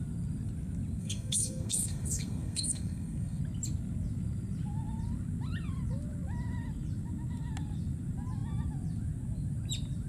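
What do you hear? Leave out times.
Outdoor bird chorus.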